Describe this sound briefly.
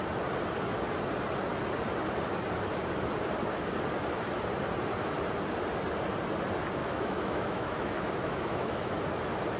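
Mountain stream water pouring over two small cascades between boulders into a pool: a steady, even rushing.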